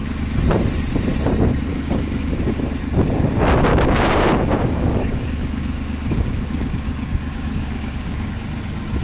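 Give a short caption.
International 484 tractor's diesel engine running steadily.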